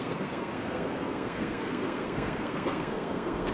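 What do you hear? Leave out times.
Shallow river running over stones, a steady rush of water.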